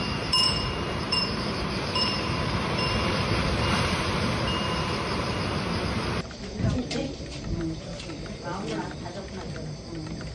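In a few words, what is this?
wind bell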